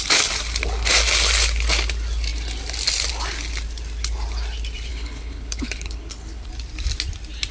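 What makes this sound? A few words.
leaves rustling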